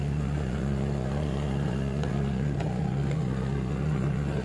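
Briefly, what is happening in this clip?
Motorcycle engine running at a steady pace while riding over a rough stone track, with a few sharp knocks and rattles from the bumpy surface.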